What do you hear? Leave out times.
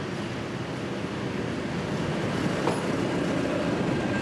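PKP SM42 diesel-electric shunting locomotive and its freight wagons passing close by: a steady loud rumble of the engine with the wagons' wheels clicking over the rail joints.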